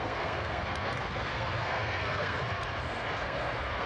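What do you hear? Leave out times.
MiG-21 fighter jet's turbojet engine: a loud, steady rushing noise with a deep rumble beneath it.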